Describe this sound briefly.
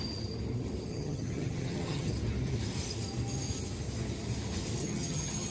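Shin-Keisei 8800 series electric commuter train passing on a curve: a steady, loud rumble of wheels on rails.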